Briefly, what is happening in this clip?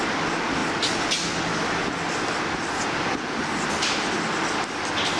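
A loud, steady mechanical drone with low humming tones throughout.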